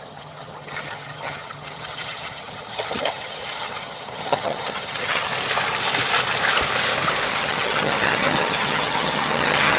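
Subaru Forester's tyres churning and splashing through deep, water-filled mud ruts, with sloshing and slapping of muddy water, growing steadily louder as the car comes up close; its engine runs low underneath.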